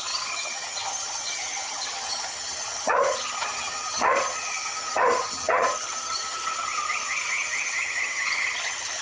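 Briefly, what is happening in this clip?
Tropical forest soundscape of animal calls over a steady high buzz. Bird calls come and go.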